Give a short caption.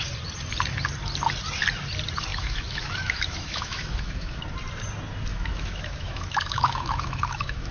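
Water trickling and pouring, with a low steady hum underneath.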